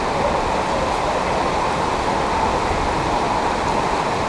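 Steady rushing of fast-flowing floodwater, an even noise without breaks.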